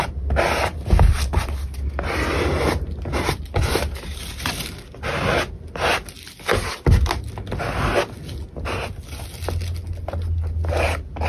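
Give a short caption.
Hands working collage paper close to the microphone.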